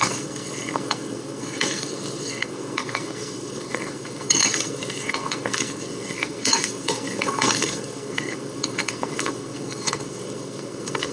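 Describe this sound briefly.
Metal spoon stirring milk and powdered sauce mix in a mixing bowl, with irregular clinks and scrapes of the spoon against the bowl's sides.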